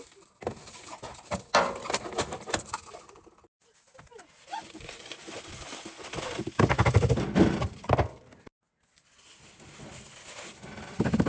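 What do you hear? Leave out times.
Powdered laundry detergent being scooped and poured into the perforated stainless steel drum of a top-loading washer: a gritty, crackling hiss of granules sliding and hitting metal.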